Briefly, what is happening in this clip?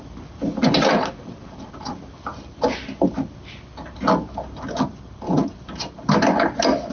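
Wiring harness connectors and sheathed wires rubbing and knocking against the car body's sheet metal as they are worked through a small hole one connector at a time: irregular rustles and light clicks.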